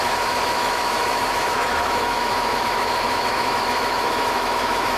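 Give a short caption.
Caterpillar 972H wheel loader's Cat C13 diesel engine idling steadily, heard from inside the cab, with a steady high whine over the engine sound.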